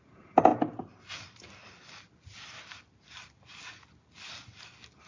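A hand squeezing and mixing crumbly, damp festival dough in a glass dish: soft rustling squishes about twice a second. About half a second in there is a brief sound of a voice, the loudest moment.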